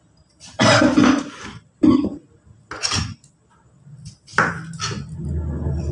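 Kitchen knife cutting cucumber on a plastic cutting board: four sharp knocks with short scrapes, about a second apart. A low steady hum comes in for the last couple of seconds.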